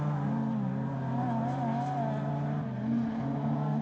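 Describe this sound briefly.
Several small-displacement autocross cars (1600 cc class) racing on dirt. Their engines rev hard and change up and down through the gears, overlapping, with the pitch rising and falling.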